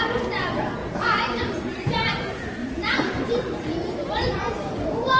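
A young girl's voice calling out in about six short, high-pitched bursts, roughly one a second, the last near the end the loudest.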